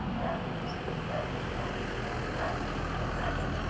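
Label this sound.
crossing bell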